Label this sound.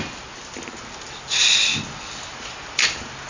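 barbell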